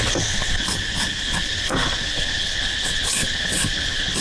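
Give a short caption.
Steady high-pitched insect drone, with scattered sharp knocks and cuts of a knife and cleaver working on a wooden board and a green stalk.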